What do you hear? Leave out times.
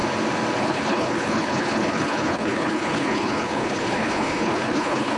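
1943 Brown & Sharpe No. 2 Plain milling machine running steadily, its horizontally swung head milling a block of aluminum, with a steady whine over the running noise.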